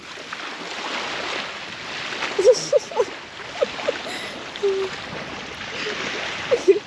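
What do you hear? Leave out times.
Shoreline water noise: small waves washing and splashing in the shallows.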